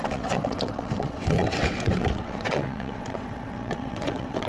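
Cardboard-and-plastic gift box being handled while its taped end is worked at: scattered taps and knocks, the loudest about one and a half seconds in and another just under three seconds in.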